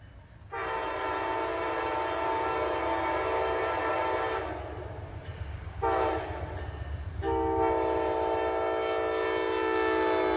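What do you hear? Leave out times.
Horn of the arriving Amtrak Carolinian passenger train's locomotive sounding three long blasts and one short one, over the steady rumble of the diesel engine and the wheels clacking on the rails.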